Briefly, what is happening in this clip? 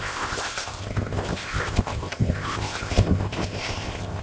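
Strong wind buffeting the microphone, with choppy water splashing against a small canoe's hull and outrigger float as it moves through wind waves.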